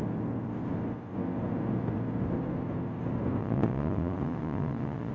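Steady rumble of wind and road noise from travelling along a highway, dipping briefly about a second in, with a short click about three and a half seconds in.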